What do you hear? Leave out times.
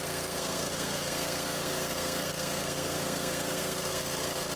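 Pressure washer running steadily while spraying a carpet, a constant machine hum under the hiss of the water jet, which swells now and then as the spray moves.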